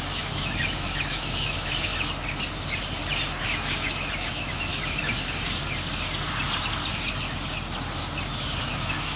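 Many short, high bird chirps over a steady low background hum.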